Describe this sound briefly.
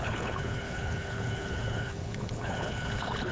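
Water splashing and sloshing in irregular strokes as someone wades, over a steady low rush. A battery electrofishing unit (PDC 8 FET) whines with a steady multi-toned pitch that switches on and off several times as the shocker is triggered.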